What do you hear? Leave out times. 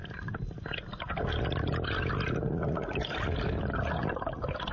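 Water sloshing and bubbling around an underwater camera during a freedive.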